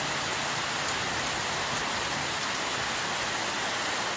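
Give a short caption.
Heavy rain pouring down steadily on leaves and ground.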